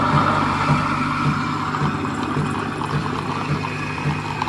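Nespresso Creatista Pro coffee machine making a cappuccino. The steam wand hisses in the stainless milk jug, easing over the first couple of seconds into a softer crackly bubbling, while the machine pulses low about twice a second as espresso runs.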